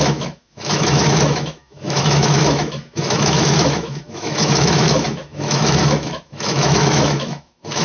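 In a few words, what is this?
sewing machine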